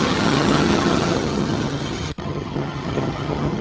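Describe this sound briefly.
Buses passing close by in town street traffic, engines running and tyres on the road.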